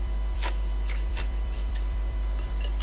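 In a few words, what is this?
trowel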